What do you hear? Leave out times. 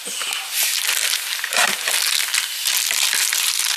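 Plastic food wrapping crinkling and crackling as it is handled and slit open with a knife on a plastic cutting board.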